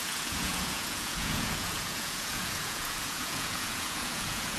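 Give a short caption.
A small stream rushing down channels in sloping rock, a steady hiss of running water.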